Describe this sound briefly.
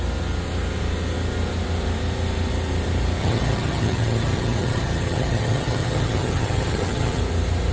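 Supermarket refrigeration compressor rack running: a loud, steady low hum with a quick, even throb.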